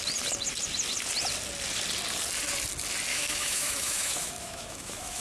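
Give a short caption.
Gloved hands rubbing and smearing a thick wet herb paste into a raw whole goat carcass, giving soft squelching and scraping. Birds call around it.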